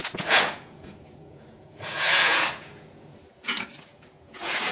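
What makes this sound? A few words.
drill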